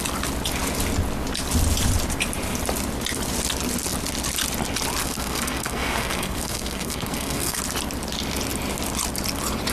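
Close-miked chewing and biting of fried chicken, with irregular small crisp clicks and crunches from the mouth.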